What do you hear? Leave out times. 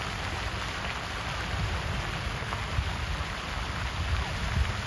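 Pond fountain's jet of water falling back onto the pond surface, a steady hiss of splashing water.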